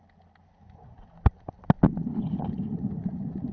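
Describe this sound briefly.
Scuba regulator exhalations underwater.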